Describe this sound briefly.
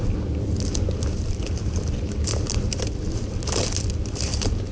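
Footsteps crunching through dry grass and brush over a steady low rumble.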